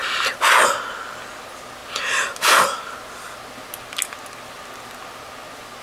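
A person's breath: two short, forceful breaths about two seconds apart, each led in by a softer intake, then a faint click.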